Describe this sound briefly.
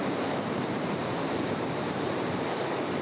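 Class IV+ big-water river rapid: a steady, loud rush of whitewater pouring and churning over rocks.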